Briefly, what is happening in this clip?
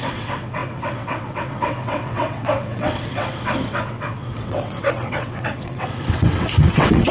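Dog panting and whimpering, stressed and eager as she waits on an automatic ball launcher, with scattered knocks and rustles as she moves about.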